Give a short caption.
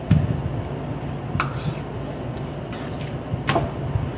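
Knife slicing raw chicken breast on a plastic cutting board.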